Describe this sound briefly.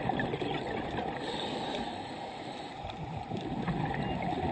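Scuba diver breathing underwater through a regulator: a short hiss on each inhale.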